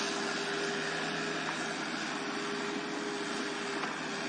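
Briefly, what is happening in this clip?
Komatsu mini excavator's diesel engine running at a steady speed while the machine works its arm and bucket, a constant drone with a steady hum through it.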